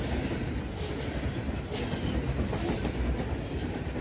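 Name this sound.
freight train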